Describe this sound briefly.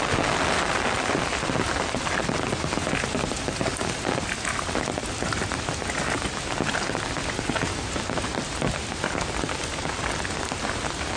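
Heavy downpour pelting a gravel path and thick foliage: a dense, steady hiss of rain with many sharp ticks of single drops striking close by.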